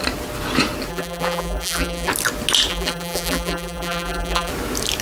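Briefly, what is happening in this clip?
Close-miked chewing of a macaron: a steady run of small mouth clicks and soft crunches, some louder than others.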